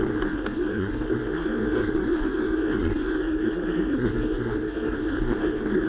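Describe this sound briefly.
Wind rumbling on the microphone of a camera riding along a flooded path, with tyres swishing through puddles and standing floodwater and a few light clicks.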